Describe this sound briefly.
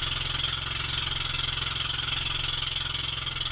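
Inboard engine of a motorized bangka outrigger boat running steadily under way, with a constant rush of water and wind.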